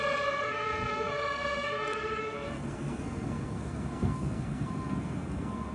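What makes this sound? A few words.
siren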